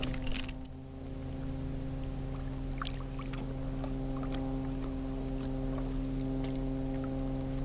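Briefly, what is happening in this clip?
A steady low hum with several overtones.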